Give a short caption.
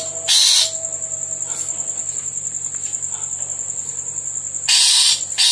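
Insects calling at dusk.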